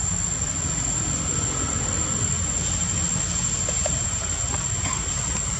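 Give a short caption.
Steady outdoor ambience: a continuous high-pitched insect drone over a low steady rumble, with a few faint clicks.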